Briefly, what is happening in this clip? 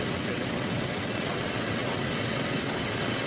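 A Liberty ship's triple-expansion reciprocating steam engine running under way, heard in the engine room as a loud, steady machinery din with thin, steady high tones above it.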